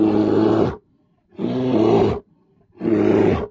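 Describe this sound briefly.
Bear roaring.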